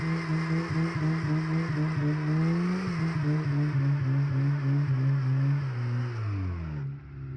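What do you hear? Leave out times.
Honda Civic doing a burnout.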